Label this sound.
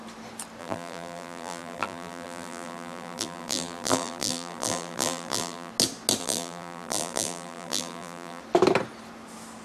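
screwdriver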